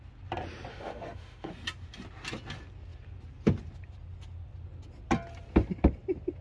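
Shovel blade scraping across the stripped car's floor and knocking against the door opening as trash is scooped out, in a series of separate clunks and scrapes.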